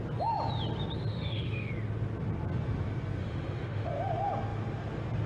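Spectators whooping and whistling: a loud rising-and-falling whoop with a high falling whistle about half a second in, and a shorter wavering whoop about four seconds in, over a steady low hum.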